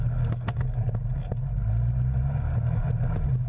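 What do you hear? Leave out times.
Arctic Cat Wildcat Sport side-by-side's engine running steadily while driving, its pitch wavering a little with the throttle, with scattered knocks and clatter of the machine jolting over rough, rutted ground.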